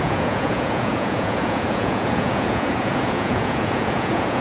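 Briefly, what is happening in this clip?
Mountain stream cascading as white water over boulders: a steady, unbroken rush of water.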